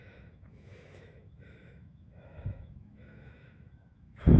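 A person breathing heavily close to the microphone, about two breaths a second. Near the end a loud rush of wind noise hits the microphone.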